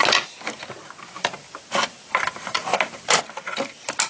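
Irregular hard-plastic clicks and knocks as a Roomba 650's cleaning head module is handled and pried open by hand.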